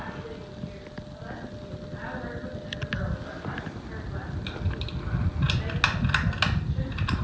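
Several sharp clicks and rattles in the last few seconds as a Hampton Bay Huntington ceiling fan's pull chain is pulled to switch the fan to high speed, over a low rumble and background conversation.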